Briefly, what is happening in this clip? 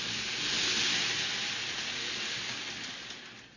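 Bachmann N-scale Empire Builder model train running on its track, its small-motor and wheel noise rising as it comes close and fading as it moves away.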